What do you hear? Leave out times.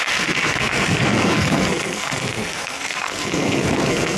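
Bicycle rolling along a dirt road: a steady hiss of tyres on grit and wind rushing over the microphone.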